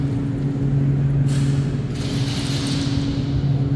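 Steady low mechanical hum made of two unchanging tones, with a faint hiss that swells about halfway through.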